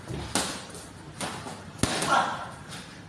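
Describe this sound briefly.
Padded boxing gloves landing punches in a sparring exchange: a few separate thuds.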